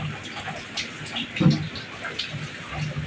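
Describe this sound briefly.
Pindang fish stew simmering in a metal pan on a gas burner, bubbling with scattered small pops, while a spatula stirs through it.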